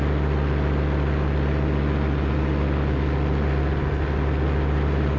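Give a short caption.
Paramotor engine and propeller running steadily at an even throttle, a continuous loud drone with no change in pitch.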